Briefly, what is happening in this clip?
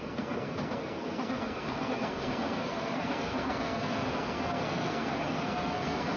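Nagoya Municipal Subway Higashiyama Line train running on the above-ground track, wheels clacking over the rails.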